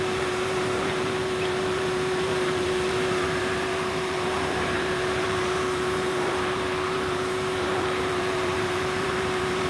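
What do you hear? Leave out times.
Numatic Henry Hound vacuum cleaner running steadily at one even pitch, its turbo electric head brushing over carpet.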